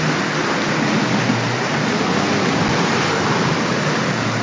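Land Rover Defender 90 P300's turbocharged four-cylinder petrol engine running steadily as its tyres churn through a muddy, water-filled rut, under a constant rush of splashing water.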